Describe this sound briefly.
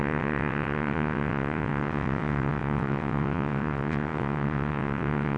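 Steady outdoor background roar and hiss with no clear rhythm.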